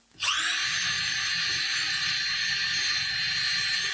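The motor of a Parkside PNS 300 B2 corded 300 W electric drill spins up quickly about half a second in. It runs with a steady high whine as the bit bores into a wooden block. Near the end it is released and the whine starts to fall as it spins down.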